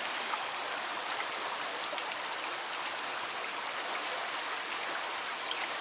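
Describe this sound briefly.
Steady rushing of a small rocky creek, with a few faint sharp clicks scattered through it.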